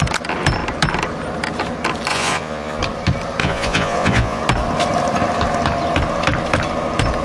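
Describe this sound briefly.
Hammer driving nails through the metal flange of a roof intake vent into the deck, in bursts of quick strikes with short pauses between.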